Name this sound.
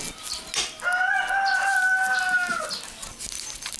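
rooster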